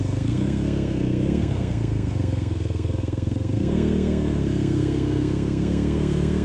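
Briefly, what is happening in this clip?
Kawasaki KFX450R quad's single-cylinder four-stroke engine running under throttle. Its pitch rises and falls again and again as the rider accelerates and eases off.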